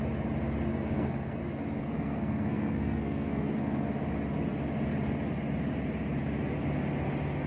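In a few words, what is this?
jet boat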